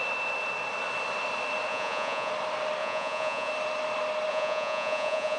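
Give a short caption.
Embraer 175 airliner's turbofan engines running at taxi thrust as the jet rolls past.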